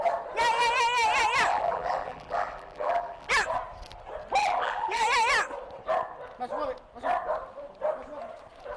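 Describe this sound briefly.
A large pack of mixed-breed dogs barking and yipping in many short overlapping calls, with whining cries among them.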